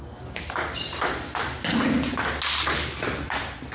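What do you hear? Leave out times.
Table tennis ball clicking off the players' paddles and bouncing on the table during rallies, a quick series of sharp ticks.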